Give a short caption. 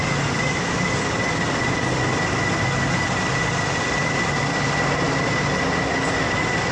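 Small model vessel's motor running with a steady thin whine under a constant rushing noise.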